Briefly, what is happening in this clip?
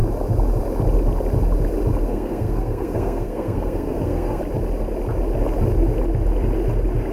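Muffled, steady underwater rushing of moving water heard through a diving camera's housing, with a low rumble beneath.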